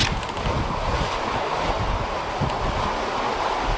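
Strong wind buffeting the microphone over the rush of rough sea alongside a sailing boat, with a brief high hiss right at the start.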